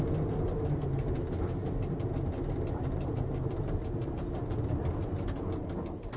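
Electric cogwheel railcar of the Pilatus Railway running slowly on its rack track, heard from inside the front cab: a steady mechanical hum of motor and gearing with a fast, even clicking over it.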